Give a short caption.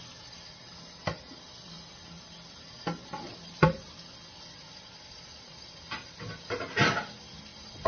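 Hand-washing a plastic bowl in a stainless-steel kitchen sink: water sloshing and dripping, with scattered knocks and clatters of the bowl against the sink.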